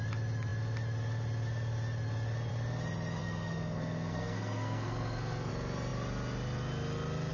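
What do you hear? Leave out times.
Monster truck's engine running loud, heard from inside the passenger cabin, its pitch shifting down and up a few times as the truck drives.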